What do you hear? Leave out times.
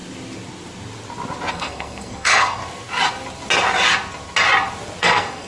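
A metal spatula scrapes and taps against a metal wok as minced garlic is stirred and fried, with a faint sizzle underneath.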